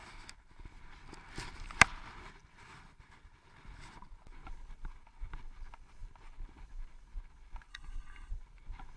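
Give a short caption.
Skis sliding and scraping through snow, with wind buffeting an action camera's microphone and a few sharp knocks.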